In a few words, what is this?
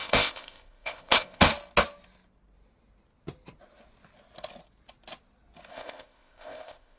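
meat grinder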